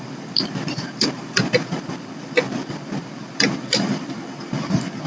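Computer mouse clicking: half a dozen or so sharp, irregularly spaced clicks, the loudest about one and a half seconds in and near four seconds in.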